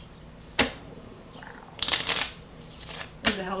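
Tarot cards being handled and shuffled: a sharp tap about a second in, then two short papery bursts of shuffling, around two and three seconds in.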